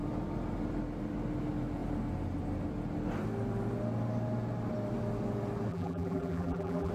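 Oxbo sweet corn picker running with a steady machine hum. About three seconds in, the hum shifts to a different set of pitches.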